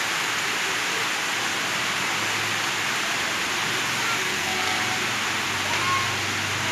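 Sausages frying in a pan, a steady sizzle.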